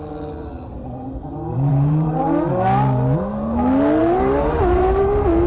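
Car engine accelerating hard through the gears: the engine note climbs, drops at each quick upshift and climbs again several times, getting much louder about two seconds in. Heard from inside the cabin.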